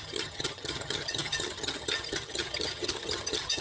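A wire balloon whisk beating a thick batter by hand in a ceramic bowl, its wires clicking fast and rhythmically against the sides of the bowl.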